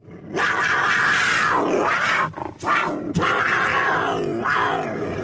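Cougar (mountain lion) vocalizing: two long, harsh, raspy calls, the first starting about half a second in and the second after a short break, fading away near the end.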